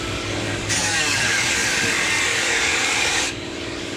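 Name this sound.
power tool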